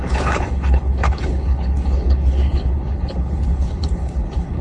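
A person chewing and biting a mouthful of chicken sandwich, with a few soft clicks of the mouth, over a steady low hum.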